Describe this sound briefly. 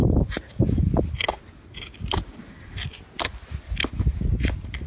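Hoof knife paring horn from a horse's hoof: scattered crisp cuts and scrapes.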